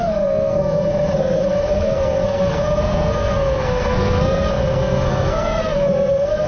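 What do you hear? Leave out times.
FPV freestyle quadcopter's brushless motors and propellers whining steadily.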